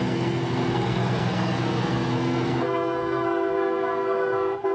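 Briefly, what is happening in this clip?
A truck's air horn blowing one long, steady, loud blast of several tones at once.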